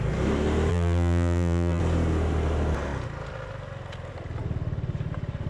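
Motorcycle engine running under way, its pitch falling slightly as it slows. About three seconds in the sound drops away, and the engine settles to a steady idle as the bike comes to a stop.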